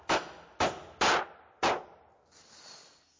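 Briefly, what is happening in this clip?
Hammer blows on the wooden planks of a boat under construction, driving nails.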